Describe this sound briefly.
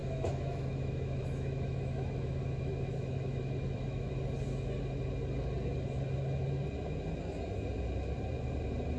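City transit bus's diesel engine heard from inside the passenger cabin, a steady low drone.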